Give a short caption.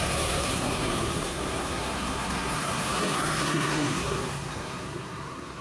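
Motorcycles passing close by on a road.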